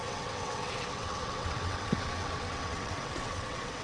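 Steady mechanical hum with a faint whine held at one pitch, and a single sharp click about two seconds in.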